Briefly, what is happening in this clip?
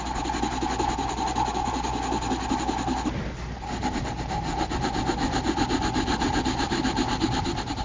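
Grey colored pencil shading on paper in a spiral drawing pad.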